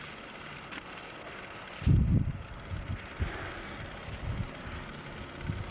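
Wind buffeting an outdoor microphone: a steady hiss with irregular low rumbles, the strongest gust about two seconds in.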